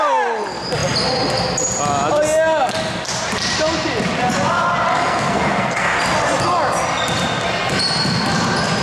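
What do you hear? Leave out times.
A basketball being dribbled on a hardwood gym floor during a pickup game, with repeated thuds echoing in a large hall.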